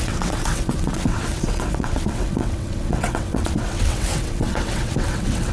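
Pens writing on a board and a notepad: quiet scratching with irregular small taps and ticks of pen tips.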